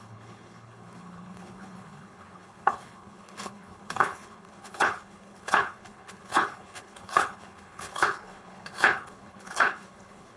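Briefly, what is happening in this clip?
Kitchen knife slicing carrots thinly on a wooden cutting board.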